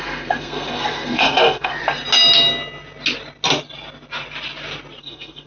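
Stainless steel kadai clinking and scraping against the gas burner's pan support as it is shifted into place, a handful of metal knocks, one about two seconds in ringing on briefly.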